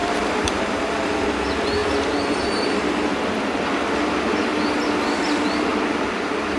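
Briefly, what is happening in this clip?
HSM 208F forestry forwarder's diesel engine and drive running steadily with a constant whine as the loaded machine travels on its bogie tracks. Small birds chirp briefly several times above it.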